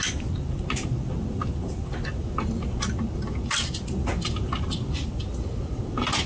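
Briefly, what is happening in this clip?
Scattered light clicks and taps of hands handling a projector's plastic top case and keypad circuit board.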